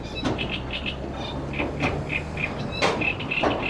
Wyspa Sobieszewska, Gdańsk, Poland - Most i ptak
Dźwięki mostu i ptaków. rec Rafał Kołacki
24 May 2016